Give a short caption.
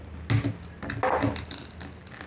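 Old glass being broken out of a stained glass panel with pliers.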